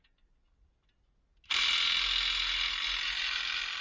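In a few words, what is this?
impact wrench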